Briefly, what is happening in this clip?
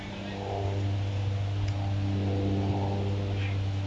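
A steady low hum, like an engine or motor running at constant speed, with faint brief sounds over it.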